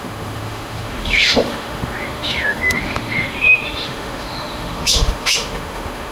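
Pet parakeet chirping: a sharp chirp about a second in, a short warble of gliding high notes in the middle, and two sharp chirps in quick succession near the end.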